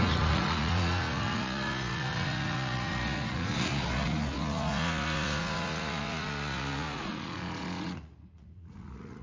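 Small pickup truck's engine revving hard through a burnout: the revs climb, dip briefly, hold high for a few seconds, then fall away. The sound cuts off suddenly about eight seconds in, leaving a much quieter background.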